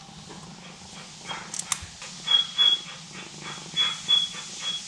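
Two sharp clicks from a medicine syringe being handled, then a run of short, quick snuffling sniffs, about three a second, each with a thin whistle, from a black kitten whose nose is congested by an upper respiratory infection.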